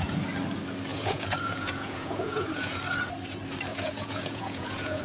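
Dry sand-cement chunks crushed and crumbled by hand: a steady gritty crackle of many fine grains, with dust and crumbs pattering down.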